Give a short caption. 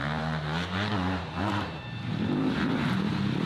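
Enduro dirt bike engines revving hard and easing off again and again as riders pass one after another. Each throttle burst rises and falls in pitch, with short lulls between bikes.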